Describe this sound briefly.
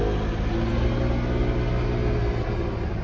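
Road traffic moving off: a moped engine revving as it pulls away, with cars driving slowly past. The engine tone rises and falls.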